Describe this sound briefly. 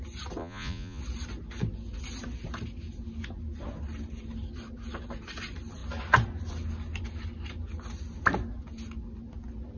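Loose paper notecards handled by hand: soft rustling and sliding of card stock as they are leafed through and spread out, with a handful of sharper ticks as cards are set down.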